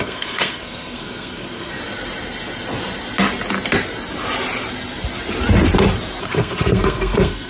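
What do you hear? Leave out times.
Kitchen handling sounds of peeled yam in a basin: scattered sharp knocks and clicks.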